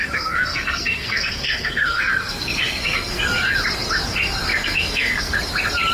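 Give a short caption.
Birds chirping and calling in two bouts.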